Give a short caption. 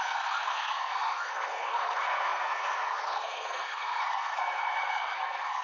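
Helicopter noise.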